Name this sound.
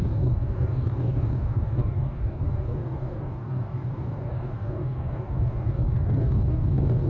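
rumble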